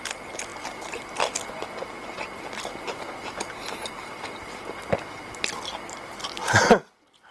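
A person chewing a mouthful of burger close to the microphone: many small irregular mouth clicks and crunches over a steady hiss with a faint high hum. About seven seconds in there is a brief loud swell, then the sound cuts off abruptly.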